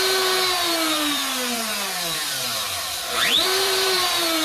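DeWalt 611 compact router, speed dial on 4, started twice about four seconds apart: each time the motor whines up in pitch within a fraction of a second, then slowly winds down in pitch as it coasts.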